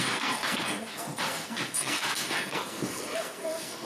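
A bloodhound and a bulldog-rottweiler cross play-fighting on a wooden floor: irregular scuffling with short dog yips and whimpers, loudest in the first second and then quieter.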